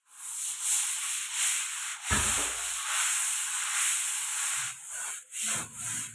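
A stiff brush scrubbing a hard bathroom surface in rough, uneven strokes, with a dull bump about two seconds in.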